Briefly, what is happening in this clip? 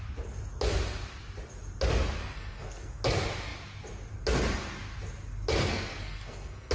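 Feet in trainers landing on a wooden studio floor during power jumping jacks.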